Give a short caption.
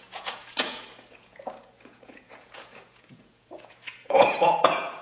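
Mouth sounds of eating braised pig intestine: slurping and chewing.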